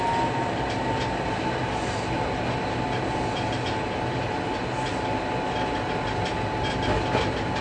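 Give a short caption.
Cab of a diesel locomotive under way: the engine drones steadily while the wheels clatter over rail joints and points.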